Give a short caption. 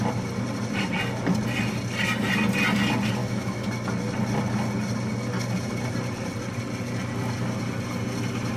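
Bench drill press running with a steady motor hum while a 3/8-inch bit cuts into a metal bracket bar.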